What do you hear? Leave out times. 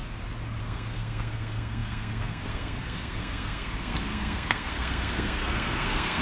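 Road traffic: a steady low engine hum, with one vehicle passing close by.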